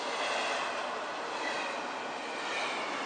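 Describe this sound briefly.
Double-stack intermodal well cars of a Florida East Coast freight train rolling past close by.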